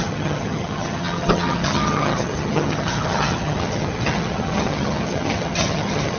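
Steady low machinery hum with a hiss of water spraying from a hose onto blanched potato fries in steel trays.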